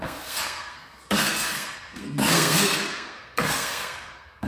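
Three sudden thumps, each dying away over about a second.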